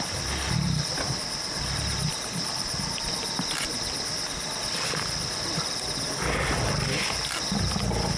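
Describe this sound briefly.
Lions feeding on a carcass, giving low growls several times.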